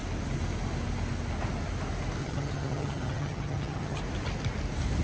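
City street ambience: a steady rumble of traffic on a busy road, with a couple of brief knocks near the end.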